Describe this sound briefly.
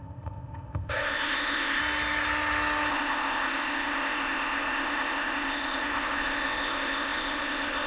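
Electric drill running steadily while boring into a small metal part.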